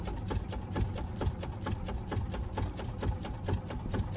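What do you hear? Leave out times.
Small fishing boat's engine running steadily with a rapid, even chugging.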